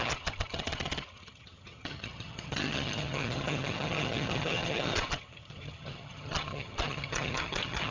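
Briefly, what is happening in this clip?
Paintball markers firing.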